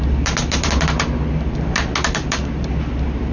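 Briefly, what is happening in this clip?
Plastic joints of a Playmates Legendary Black Lion (Voltron) action figure clicking as its legs are bent and repositioned by hand. The clicks come in short runs of rapid clicks with pauses between.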